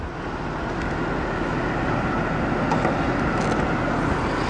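The E63 AMG's 6.3-litre V8 idling steadily. A light click about three seconds in, then a sharp clack near the end as the hood's safety catch at the grille is released.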